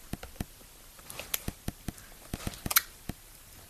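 Hands squeezing and kneading a large mixed slime with beads in a plastic tub: a dense run of small wet clicks and pops, with a few louder squelching crackles as air is pressed out.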